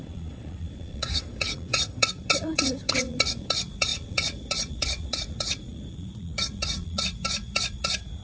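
Metal spoon scraping around inside a metal wok in quick strokes, about three or four a second; the strokes stop about five and a half seconds in, then a few more follow.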